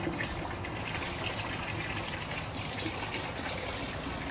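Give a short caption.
Water trickling and splashing from the valve of a homemade water ram pump into a drum of water, with a low rumble underneath.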